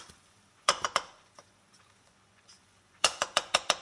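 Cooking utensils (spatula and slotted turner) knocking and clinking against the pan while tossing cooked fried rice: a few knocks about a second in, then a quick run of about eight taps near the end.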